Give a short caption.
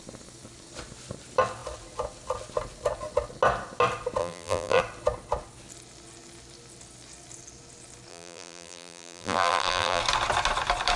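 Minced garlic sizzling in melted butter in a stainless steel skillet, stirred with a metal spatula that clicks and scrapes against the pan.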